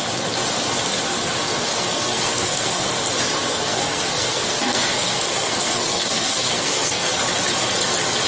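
Chopped onions sizzling steadily in hot oil in a wide nonstick pan, with one brief sharper sound about four and a half seconds in.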